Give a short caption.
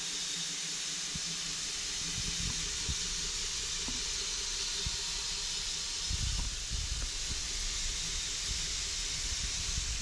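Electric-motor belt grinder running with its abrasive belt hissing steadily over a faint motor whine, with occasional low thumps.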